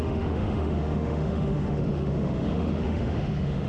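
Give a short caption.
Suzuki V-Strom 650's V-twin engine running steadily under way, its note shifting up and down a little with the throttle, with wind noise rushing over the bike-mounted camera's microphone.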